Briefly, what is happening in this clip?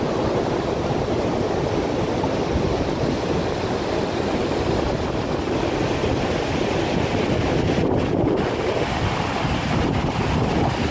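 Steady rushing of glacier meltwater, mixed with wind on the microphone.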